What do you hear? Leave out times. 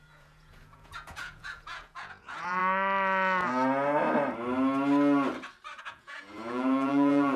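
Two long, loud moos, each with a pitch that wavers up and down.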